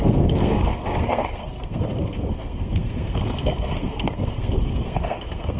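Mountain bike riding fast down a dry dirt trail: wind rushing over the action camera's microphone, tyres on loose dirt, and a steady run of clicks and rattles from the bike over the bumps.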